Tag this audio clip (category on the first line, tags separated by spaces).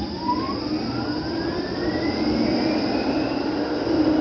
Soundscapes > Urban
rail tram tramway